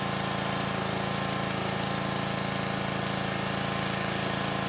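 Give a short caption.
Gas-engine pressure washer running steadily under load, its wand with a sandblasting attachment spraying water and sand in a loud, continuous hiss.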